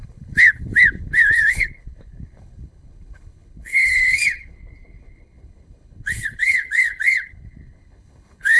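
Someone whistling short, loud, wavering notes in groups: three quick ones, a longer one near the middle, four quick ones, and a longer one at the end. Wind buffets the microphone beneath.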